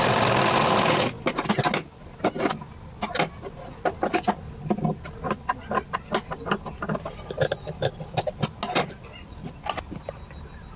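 Sewing machine running steadily with the fabric strip feeding through, cutting off about a second in. Then scattered light clicks and taps as the strip is pulled free and handled.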